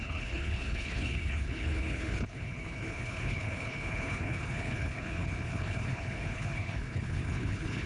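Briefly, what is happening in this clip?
Yamaha XJ6 motorcycle's inline-four engine pulling at highway speed.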